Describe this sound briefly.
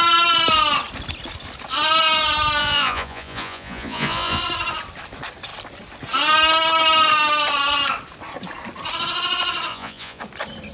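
Zwartbles lambs bleating repeatedly at bottle-feeding time.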